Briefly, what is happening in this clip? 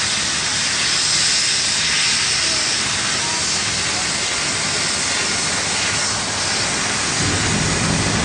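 ADAC rescue helicopter's turbine engines running on the ground, a steady high hissing whine.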